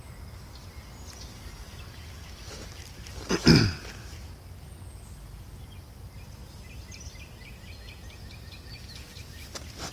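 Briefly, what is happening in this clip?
Gloved hands rustling and digging through loose potting soil in a plastic bucket, over a steady low outdoor rumble.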